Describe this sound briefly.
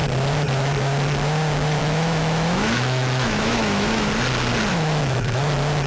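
Midget race car engine heard from the cockpit.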